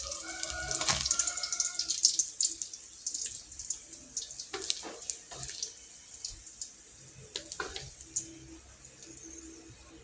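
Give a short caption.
Hot oil sizzling and crackling in a wok as dried yellowstripe scad shallow-fries, with many small pops and the occasional click of chopsticks against the pan.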